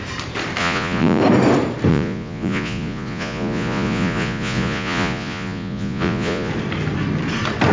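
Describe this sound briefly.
Hammer blows on a steel chisel chipping away a plaster waste mold, with plaster crumbling off between strokes. The blows come irregularly, mostly light taps, with three much heavier strikes.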